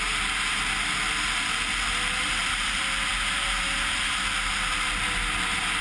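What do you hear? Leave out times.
Arctic Cat Crossfire 1000 snowmobile's two-stroke twin running under way, its pitch slowly rising and falling with the throttle. Over it is a steady rush of wind and track noise at the helmet-mounted camera.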